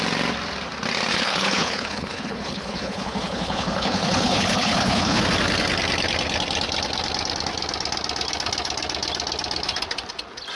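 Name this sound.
motorcycle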